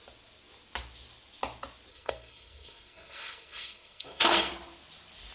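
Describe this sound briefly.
A few knocks and clatters of kitchen utensils being handled.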